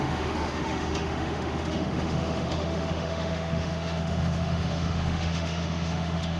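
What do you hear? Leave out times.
John Deere 6620 tractor engine running steadily as it pulls a working Claas Rollant 255 round baler.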